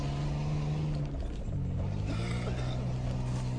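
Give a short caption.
A 4x4 off-roader's engine running steadily under load, heard from inside the cabin.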